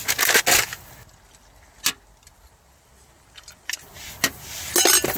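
Short clicks and clinks of a metal camp cooking pot and its lid being handled on a wood stove. They come in two clusters, one at the start and one about four and a half seconds in, with a single click and a quiet gap between.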